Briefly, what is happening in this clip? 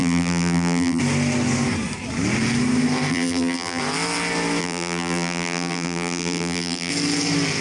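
Ford and Dodge pickup truck engines at full throttle, racing side by side through a flooded mud pit.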